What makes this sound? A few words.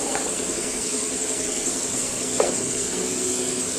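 kitchen utensils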